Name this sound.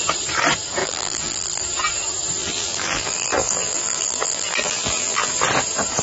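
shovel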